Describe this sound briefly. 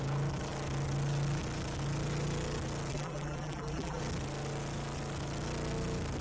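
1983 Honda ATC 200E Big Red's air-cooled single-cylinder four-stroke engine running through a newly fitted aftermarket Honda CRF230 muffler.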